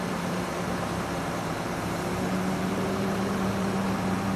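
Heavy diesel engine running steadily at a constant pitch, a low drone that neither revs up nor dies away.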